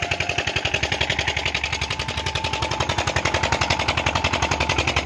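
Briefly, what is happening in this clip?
Tube-well pump engine running with a rapid, even chugging, while water pours from its outlet pipe.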